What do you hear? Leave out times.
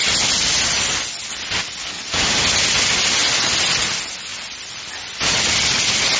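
Laser pipe cutting machine cutting steel tube.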